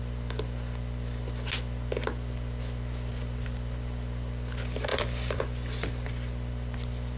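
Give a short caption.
Light, irregular clicks and taps of tangram pieces being picked up and set down on a board, about a dozen in all, over a faint steady low hum.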